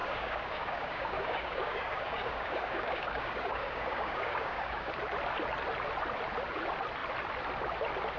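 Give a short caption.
Mountain stream flowing: a steady rush of running water with small gurgles.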